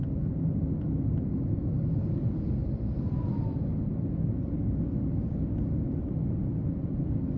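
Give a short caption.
Steady in-cabin road and engine noise of a car driving on a wet road, a constant low rumble.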